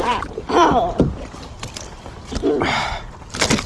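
A largemouth bass being landed into a kayak: a short burst of splashing about three seconds in, followed by a few sharp knocks.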